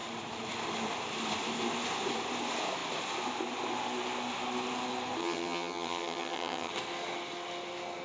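A 33 kW outboard motor running at planing speed under a steady rush of wind and water; its tone steps higher about five seconds in.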